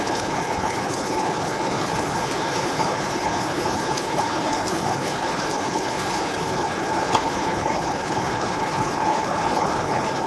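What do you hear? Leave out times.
Pork belly sizzling on a round slotted grill plate, the fat spitting in a dense, steady crackle, with a couple of sharper clicks and a thin steady hum underneath.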